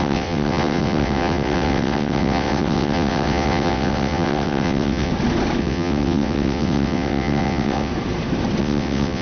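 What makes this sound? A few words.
light aircraft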